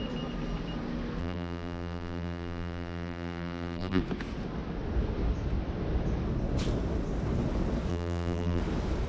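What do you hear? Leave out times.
Road traffic heard from a moving bicycle.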